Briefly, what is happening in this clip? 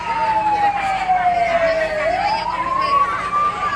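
A siren wailing in slow sweeps: a quick rise.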